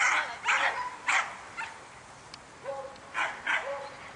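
A dog barking: a quick run of five or six barks, a pause of about a second and a half, then three more barks.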